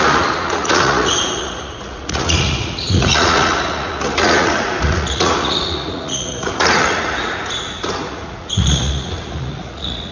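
Squash rally: the hard rubber ball cracking off rackets and the walls about once a second, echoing in a large hall, with a few heavier thuds. Short high squeaks from court shoes on the floor come between the shots.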